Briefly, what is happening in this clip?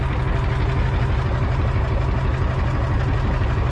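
Fishing boat's engine running steadily at a constant speed, with a fast, even pulsing.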